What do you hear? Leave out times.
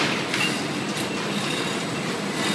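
Automatic caramel packaging machinery running: a steady mechanical clatter full of rapid clicks and knocks.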